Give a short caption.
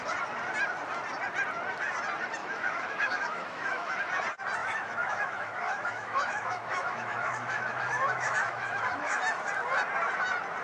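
A large flock of geese honking continuously, with many calls overlapping into a dense, unbroken chorus.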